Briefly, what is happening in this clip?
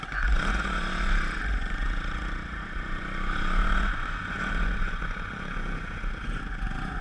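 Pit bike's 160cc YX single-cylinder four-stroke engine running under way, revving up and down several times as it rides over rough grass and dirt, with heavy rumbling surges in the low end.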